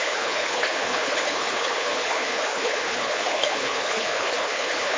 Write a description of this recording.
Recorded inside a concrete pipe under Park Rd 1C (between Bastrop and Buescher State Parks) with Alum Creek passing underway. Equipment: Marantz PMD661 & a stereo pair of DPA 4060's